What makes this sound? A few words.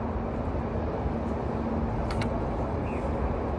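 ambient noise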